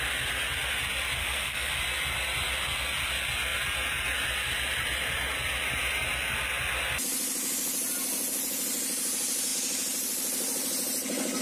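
Gravity-feed paint spray gun hissing steadily as it sprays paint. About seven seconds in, the sound cuts to a different spray hiss over a steady low hum.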